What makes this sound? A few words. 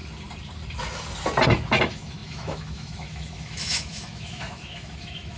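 knock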